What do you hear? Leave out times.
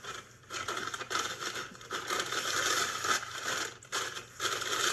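Paper sandwich wrapper crinkling and crumpling in someone's hands, on and off.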